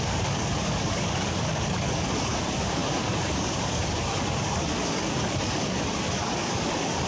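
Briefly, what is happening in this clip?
Fast-flowing stream rushing and splashing over boulders: a loud, steady rush of white water.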